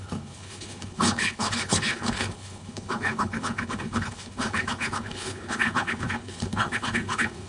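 A coin scratching the coating off a lottery scratchcard: faint, in several short spells of quick strokes with brief pauses between them.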